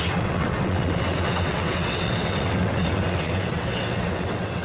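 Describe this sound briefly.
Freight train of tank cars rolling past at speed: a steady rumble of steel wheels on rail with clicks over the rail joints.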